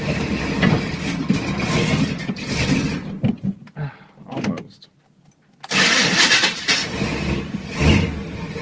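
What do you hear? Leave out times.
1986 Chevy K5 Blazer's 350 V8 being started again and again: each try opens with a harsh burst from the starter, which is meshing with a damaged flywheel.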